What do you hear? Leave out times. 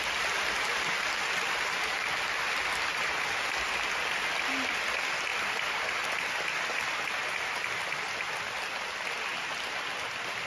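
Audience applauding steadily throughout.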